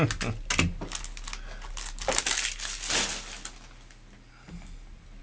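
A few light taps of cards being set down on a stack, then a Donruss basketball hobby pack's wrapper being torn open and crinkled for about a second and a half, fading out.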